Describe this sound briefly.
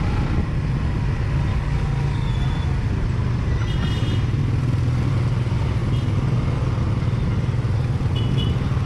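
Onboard riding sound of a Suzuki GSX-R150's small single-cylinder engine moving through dense scooter and car traffic, a steady low rumble mixed with the surrounding traffic noise.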